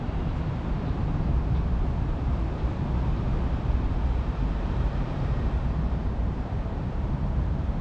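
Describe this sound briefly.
Steady low rumble of outdoor city background noise, with wind buffeting the microphone in uneven swells.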